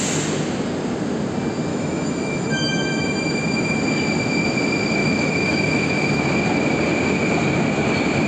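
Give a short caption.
Moscow Metro train pulling out of the station.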